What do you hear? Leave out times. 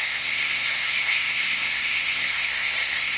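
Novatec D902SB rear hub's freehub, 40 points of engagement, clicking as the spinning rear wheel freewheels. The pawls ratchet so fast that the clicks blend into a steady buzz.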